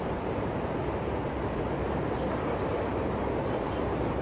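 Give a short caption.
Street traffic noise as a steady wash.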